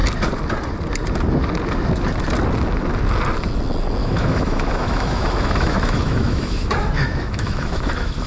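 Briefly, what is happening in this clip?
Enduro mountain bike riding fast down a dirt trail: wind buffeting the microphone over the rattle of the bike and tyres, with sharp knocks from bumps.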